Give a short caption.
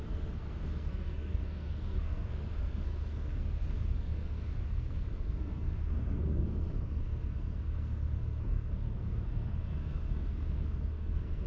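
A steady low rumble, like distant engines or machinery, runs under a haze of noise.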